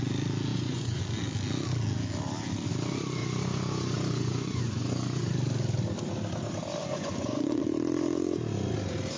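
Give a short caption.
Small underbone motorcycle engine running steadily.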